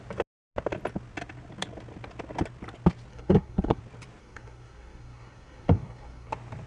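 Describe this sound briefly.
Scattered small clicks and taps of a car's dashboard information-center unit being unscrewed and opened by hand, over a steady low hum.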